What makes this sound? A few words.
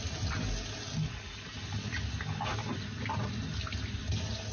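water tap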